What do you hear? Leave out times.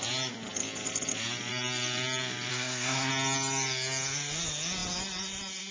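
Small two-stroke engine of a gas-powered remote-control buggy buzzing under throttle, revving up and down in quick swings.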